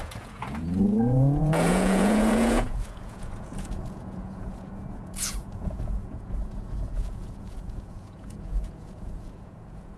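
Smart #3 Brabus dual-motor electric drivetrain in a launch-control start, heard from inside the cabin: a whine rising steadily in pitch over the first three seconds, with a loud rushing burst near its peak, then a low steady rumble of road noise as the car drives on.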